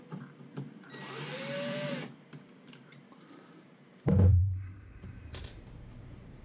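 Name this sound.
power tool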